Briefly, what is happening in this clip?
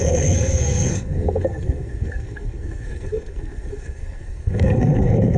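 A scuba diver breathing through a regulator underwater: long rumbling bursts of exhaled bubbles alternate with a short high hiss of each inhaled breath, about five breaths in all.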